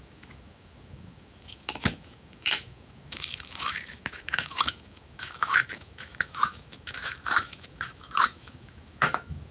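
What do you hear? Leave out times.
Slime being handled, squished and stretched by hand: clusters of sticky, wet crackles and sharp clicks.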